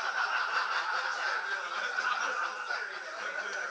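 A group of people laughing together, starting suddenly and keeping on.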